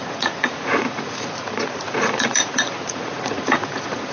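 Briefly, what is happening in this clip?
Spoon and fork clinking and scraping against a plate and soup bowl while eating.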